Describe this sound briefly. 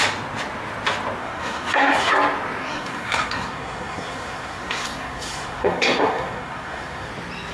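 Scattered knocks and clatters of hard objects, metal and wood, being handled and set down in a workshop.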